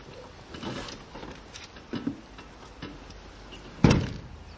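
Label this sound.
car door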